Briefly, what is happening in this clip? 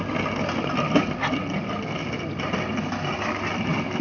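A pedalled vehicle rolling along, its chain and gear mechanism rattling steadily, with scattered sharp clicks.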